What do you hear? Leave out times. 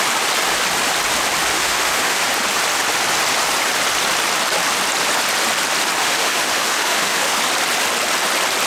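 Shallow mountain stream cascading over rocks and stones.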